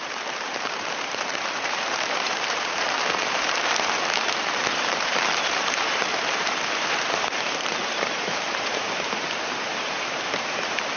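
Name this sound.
river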